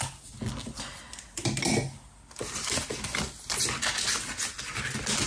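Soft rustling and small clicks and taps of a cardstock savings challenge card and a plastic ring-binder sleeve being handled, busiest in the second half.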